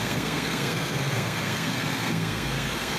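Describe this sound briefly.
Fountain water jets and spray falling back into the basin of a water-screen show: a steady rushing hiss, with a low hum coming and going underneath.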